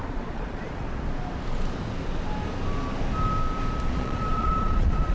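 Outdoor city traffic noise with a steady low rumble. About halfway through, a few short high tones step up in pitch and settle into one steady high-pitched tone that holds to the end.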